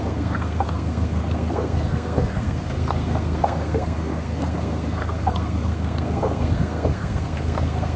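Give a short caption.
A small boat's motor running steadily with a low drone, with scattered short splashes of water along the hull.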